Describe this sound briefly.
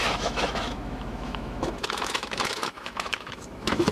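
Food packages being handled in an open refrigerator: a cardboard egg carton is slid off a shelf and a plastic bag of shredded cheese crinkles, with irregular rustling and a few sharp knocks against the shelves.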